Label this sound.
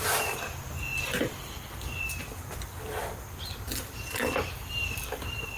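chicken rack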